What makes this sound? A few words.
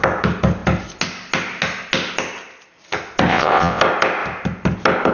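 knife chopping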